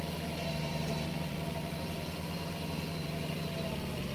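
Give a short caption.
Kubota L5018 tractor's diesel engine running steadily under load while pulling a rotary tiller through paddy soil. Its pitch rises and falls slightly.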